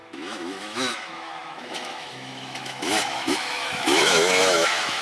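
Two-stroke dirt bike engine revving in repeated quick blips, the pitch rising and falling as the rider works the throttle over the jumps. It is loudest about four seconds in, as the bike comes close past the camera.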